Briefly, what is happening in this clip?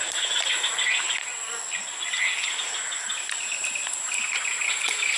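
Insects chirring without a break: a steady high-pitched buzz over a busy chirping, with a few faint scattered clicks.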